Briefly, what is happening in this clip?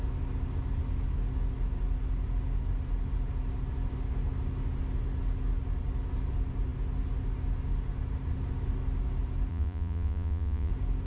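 Steady engine and road rumble heard inside the upper deck of a KMB double-decker bus on the move, with a constant low hum.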